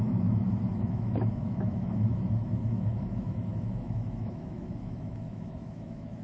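Low, steady road and engine rumble of a car heard inside the cabin, growing gradually quieter through the stretch, with a brief cut-out in the sound just after the start.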